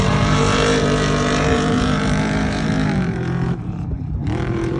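Off-road race vehicle engines running loudly, the engine note holding steady and then falling away about three seconds in. Near four seconds the sound abruptly thins, and then the engine note climbs again.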